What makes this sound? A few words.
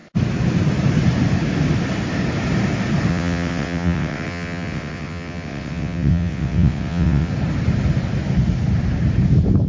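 ocean surf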